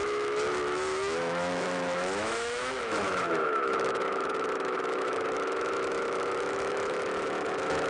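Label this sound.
motorcycle engine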